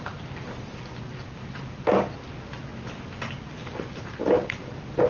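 Toy poodle eating from its food bowl: a few scattered crunches and clicks. The sharpest comes about two seconds in, and two softer ones come near the end.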